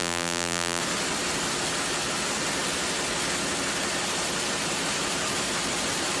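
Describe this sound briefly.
Sawmill machinery running steadily as powered roller conveyors carry a sawn board: a loud, even mechanical noise with a faint high whine.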